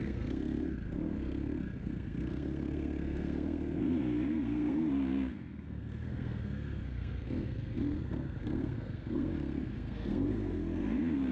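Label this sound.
dirt bike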